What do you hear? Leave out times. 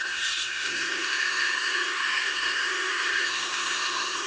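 Handheld Craftsman variable-speed rotary tool with a small cut-off wheel cutting through a brass pen tube.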